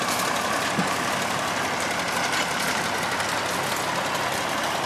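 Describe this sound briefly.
Vintage tractor engines running steadily at working speed: a Fordson Super Dexta turning hay.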